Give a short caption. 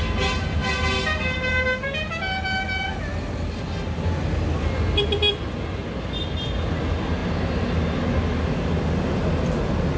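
Several farm tractors' diesel engines running as they drive slowly past in a procession.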